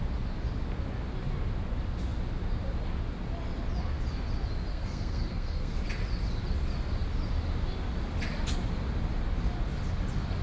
in the Park, Bird calls, Traffic Sound